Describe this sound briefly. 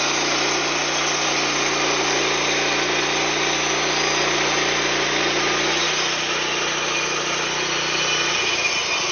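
Pascal Métal portable bandsaw mill running, its small gasoline engine driving the band blade through a log: a loud, steady engine drone under a high sawing hiss.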